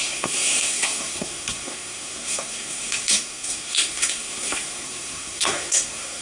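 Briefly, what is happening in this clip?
Light handling noise: a scatter of sharp clicks and soft knocks over quiet room tone.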